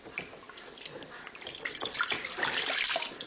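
Bathwater sloshing and splashing in a plastic baby bathtub as a baby is washed, quiet at first and busier in the second half.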